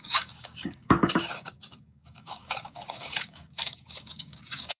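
Scissors cutting down the middle of a twisted paper strip: a run of irregular crisp snips with paper rustling. It cuts off abruptly near the end.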